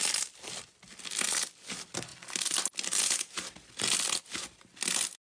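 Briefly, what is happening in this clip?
Hands kneading and squeezing thick rainbow slime: a dense, continuous run of crackling, popping and squelching.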